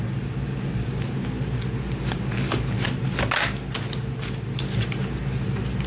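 Tarot cards being handled: a few scattered crisp clicks and snaps, the loudest about three seconds in, over a steady low hum.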